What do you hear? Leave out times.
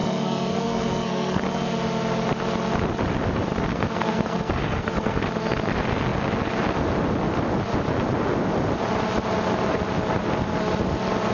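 DJI quadcopter's motors and propellers whining steadily as picked up by its onboard camera.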